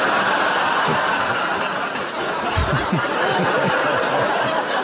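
Studio audience laughing, a dense, steady wave of laughter from many people, with a man's low chuckle standing out about three seconds in.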